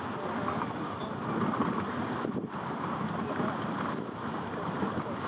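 Wind buffeting the microphone aboard a cruise ship under way, over a steady rush of water.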